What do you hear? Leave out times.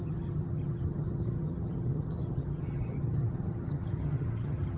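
Small birds chirping in short high notes over a steady low rumble.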